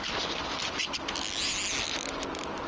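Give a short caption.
Scraping and sharp knocks of a hand and clothing brushing against a body-worn camera.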